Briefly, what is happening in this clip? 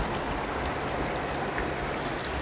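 Steady rush of a shallow, rocky stream, with a faint thin whine now and then from the RC model yacht's brushless electric motor.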